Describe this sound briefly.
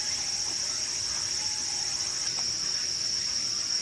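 Steady high-pitched chorus of night-singing insects, an unbroken shrill drone.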